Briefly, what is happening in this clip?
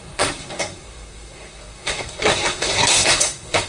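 Handling noise: a few light clicks.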